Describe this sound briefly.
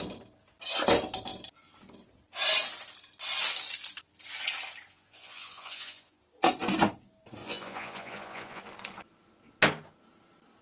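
Meat sizzling on a ridged grill pan, a steady hiss.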